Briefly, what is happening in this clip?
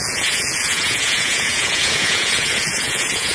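Rushing air on a phone's microphone while riding a zip line: a loud, steady noise throughout.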